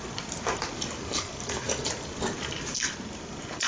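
Close-up wet chewing and lip smacking while eating a sushi roll, with irregular short wet clicks every half second or so.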